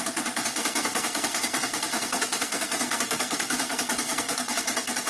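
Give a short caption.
Advance steam traction engine working hard under load on a dynamometer belt, its exhaust giving a rapid, steady chuffing from the stack.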